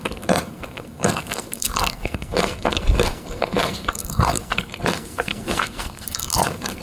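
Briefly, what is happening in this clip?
Close-miked chewing of crunchy pickled okra.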